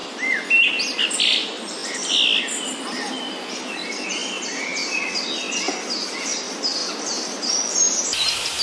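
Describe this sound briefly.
Birds chirping and singing, high short calls over a natural background.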